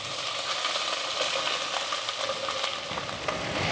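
Chopped okra frying in hot oil in a pot: a steady sizzling hiss with small crackles.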